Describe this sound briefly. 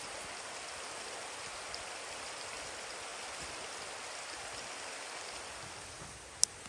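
A stream running with a steady, even rush of water.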